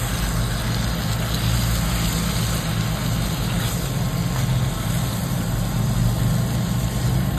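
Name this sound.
motor hum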